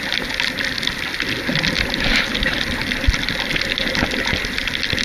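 Underwater ambience picked up by a camera below the sea surface: a steady hiss with many small scattered clicks and crackles.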